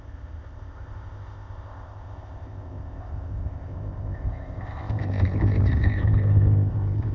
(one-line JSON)
{"title": "Berlin: Vermessungspunkt Friedel- / Pflügerstraße - Klangvermessung Kreuzkölln ::: 27.08.2011 ::: 02:35", "date": "2011-08-27 02:35:00", "latitude": "52.49", "longitude": "13.43", "altitude": "40", "timezone": "Europe/Berlin"}